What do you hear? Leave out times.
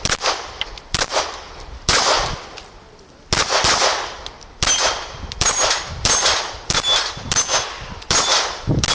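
Handgun shots fired in quick pairs and short strings.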